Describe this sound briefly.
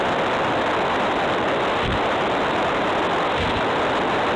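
Loud, steady rushing noise from an FPV plane's onboard audio in flight, wind buffeting the microphone, with no clear motor tone.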